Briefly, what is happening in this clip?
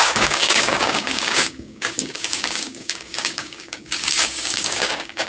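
Clear plastic cellophane bags crinkling in irregular bursts as hands open them and slide a folded scarf inside.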